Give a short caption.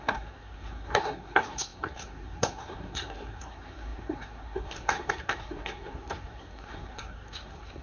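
A person eating close to the microphone.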